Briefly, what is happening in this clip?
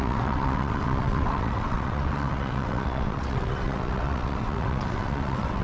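City street traffic.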